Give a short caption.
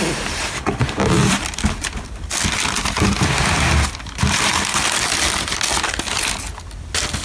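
Tissue paper rustling and crinkling in irregular bursts as it is unfolded from around a pair of trainers in a cardboard shoebox, with a few sharp knocks of the box among them.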